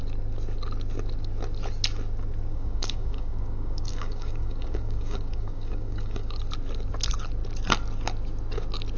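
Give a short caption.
Close-up chewing and crunching of edible clay, Ural clay soaked in blue Uzbek clay, with sharp crunches and mouth clicks scattered throughout over a steady low hum.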